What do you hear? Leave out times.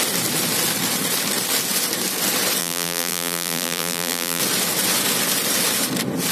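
Heavy rain hitting a car's windshield and roof, heard from inside the car as it drives, a steady hiss over engine and road noise.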